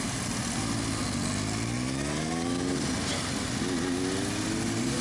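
Motorcycle engines running at low speed. One is throttled up, its pitch climbing for about two seconds from a second in, dropping, then rising again near the end.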